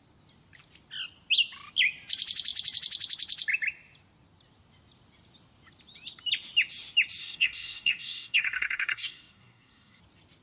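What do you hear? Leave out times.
A small songbird singing.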